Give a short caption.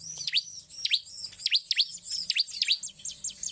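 A bar-winged prinia (ciblek) calling without pause.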